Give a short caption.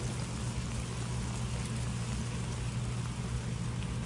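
Steady low mechanical hum of kitchen equipment, with scattered clinks and knocks of cooking utensils.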